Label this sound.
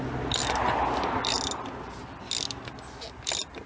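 ratchet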